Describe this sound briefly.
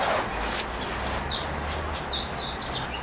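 A small bird chirping, first a few scattered single chirps.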